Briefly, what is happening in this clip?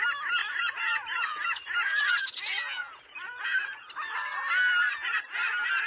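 A flock of birds calling.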